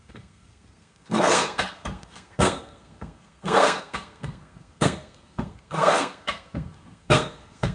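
Percussive dance steps: leather shoes striking and scuffing a wooden dance board in unaccompanied flat-footing. About a second in, the steps begin in an irregular rhythm of short, sharp taps mixed with longer, drawn-out scuffs.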